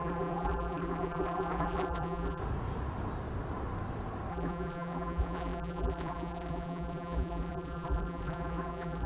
seagulls, shy waves, car traffic from afar ... morning sounds at the sea side